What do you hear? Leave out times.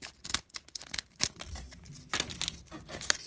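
Foil Pokémon booster pack wrapper being torn open and crinkled by hand: sharp crackling rustles in clusters, with short pauses.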